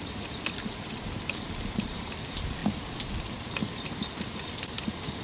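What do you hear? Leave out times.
Steady rain, with many individual drops striking a hard surface in short sharp ticks.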